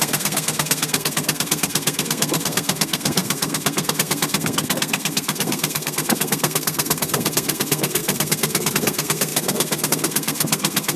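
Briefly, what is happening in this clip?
A 3 hp Atlantic single-cylinder make-and-break marine engine running steadily, firing in a fast, even train of sharp pops.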